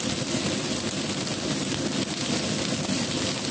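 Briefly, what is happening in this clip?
Slices of Chinese radish cake (lo bak go) sizzling steadily as they pan-fry in a nonstick frying pan.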